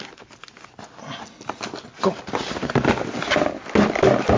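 Cardboard camera packaging being handled: faint taps and scrapes at first, then cardboard sliding and rustling, with a few sharp knocks of the box against the wooden desk near the end.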